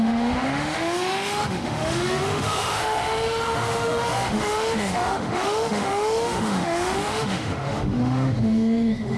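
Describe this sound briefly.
Supercharged V8 of a Holden VK Commodore doing a burnout: the engine is held at high revs.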